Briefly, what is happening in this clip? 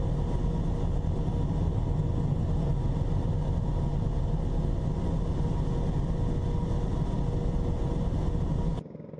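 AH-64D Apache Longbow helicopter's twin turboshaft engines and rotors.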